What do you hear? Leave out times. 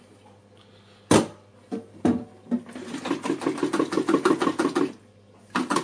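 Warm rinse water sloshing and rattling inside a plastic Lomo film developing tank as it is shaken in three bursts with short pauses, along with a few sharp knocks of the tank against the steel sink.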